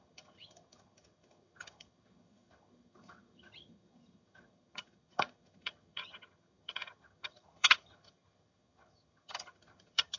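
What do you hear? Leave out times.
Oriental turtle dove pecking at peanuts and almonds in a window-frame track.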